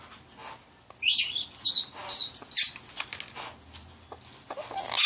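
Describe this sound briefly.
A small white cockatoo biting and chewing raw pumpkin: many quick beak clicks and crunches, broken by a few short chirps, whistles and squawks from the bird.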